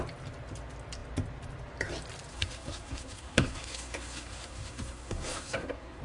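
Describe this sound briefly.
A wooden spatula scraping and tapping a non-stick wok while stir-frying rice with chopped leftover cheese dakgalbi, over a low sizzle.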